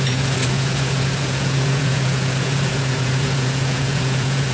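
A steady low mechanical hum, with a few faint light ticks about half a second in.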